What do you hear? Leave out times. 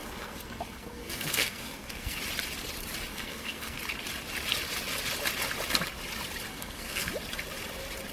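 Irregular rustling and light trickling of water among dense leafy pond plants as a person wades and works through them by hand, with many short rustles.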